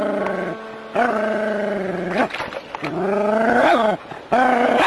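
Dog giving long, drawn-out cries, four in a row, each about a second long, with the pitch bending at the end of each.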